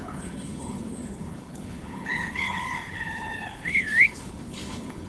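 A rooster crowing once, starting a little over one and a half seconds in and ending in a short, loud wavering note. Faint high chirps of small birds near the start.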